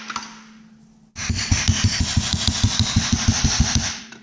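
A hand-held power tool working on the engine: a run of rapid, even pulses, about seven a second, that starts a little over a second in and stops about three seconds later.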